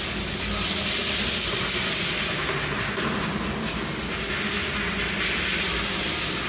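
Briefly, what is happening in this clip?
Chalk rubbed back and forth across a chalkboard in quick shading strokes: a steady scratchy hiss.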